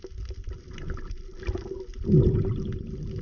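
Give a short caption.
Water gurgling and sloshing.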